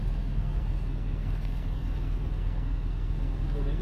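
Steady low engine hum with a noisy rumble over it.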